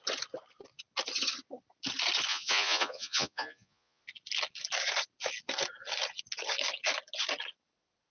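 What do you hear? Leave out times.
Paper roses rustling and crunching as they are handled and pressed into place, in irregular bursts with a couple of short pauses.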